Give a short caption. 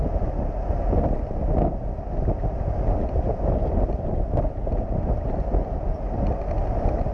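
Wind buffeting the microphone of a motorcycle carried on a flatbed tow truck at highway speed: a loud, unsteady low rumble.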